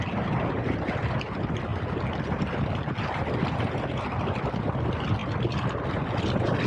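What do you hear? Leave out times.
Motorcycle riding at speed: steady wind rushing over the microphone, with engine and road noise underneath.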